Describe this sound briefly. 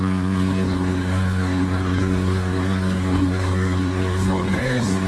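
McLaren Senna's twin-turbo V8 idling steadily after start-up, a deep, even running sound.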